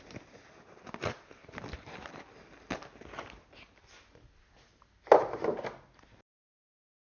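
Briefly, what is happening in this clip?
Hand handling of a plastic embroidery hoop and a denim jacket: scattered clicks and rustles.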